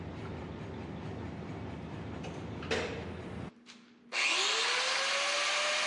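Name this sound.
power tool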